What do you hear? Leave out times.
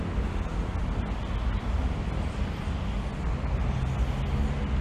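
Steady rumble of road traffic.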